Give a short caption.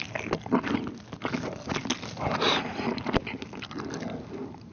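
Close-miked biting and chewing of cheese pizza folded around a sausage, with dense small mouth clicks.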